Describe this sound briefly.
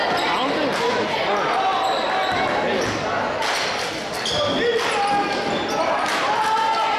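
Basketball dribbled on a hardwood gym floor during play, over the chatter and shouts of players and spectators, echoing in a large gym.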